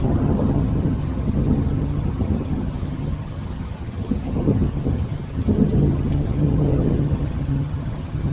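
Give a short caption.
Steady rain with distant low thunder rumbling.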